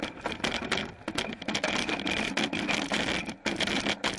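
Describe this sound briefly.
Wind and water spray hitting the onboard camera of an X40 racing catamaran sailing at speed: a steady rush broken by constant rapid crackling clicks and brief cut-outs.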